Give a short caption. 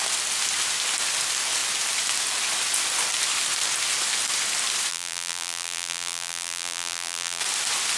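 Steady rainfall.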